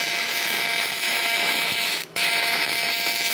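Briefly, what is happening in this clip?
Arc of an aluminum stick electrode welding on AC (about 250 Hz AC frequency) from an Everlast Typhoon 230 inverter welder: a steady buzz over hiss.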